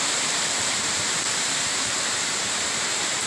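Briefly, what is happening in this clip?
Heavy thunderstorm rain pouring steadily: a dense, even hiss with a few sharper ticks here and there.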